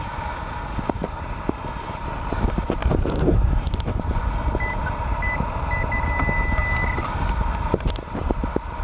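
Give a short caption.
A spade digging into forest soil and roots, with repeated scraping and knocks and heavy handling rumble.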